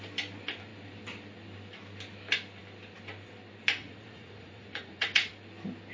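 Irregular light clicks and taps of metal parts as hands fit and screw the saw table onto a Parkside bandsaw, about a dozen clicks with a short scrape near the end, over a faint steady hum.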